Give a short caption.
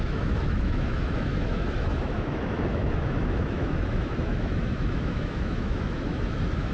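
Heavy Atlantic surf breaking and washing onto a sandy beach, a steady, even rumble of waves with wind noise on the microphone.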